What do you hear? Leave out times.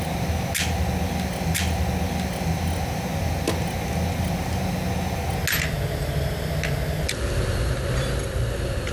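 Light metallic clicks of a Webley Mark VI top-break revolver being loaded and its action worked.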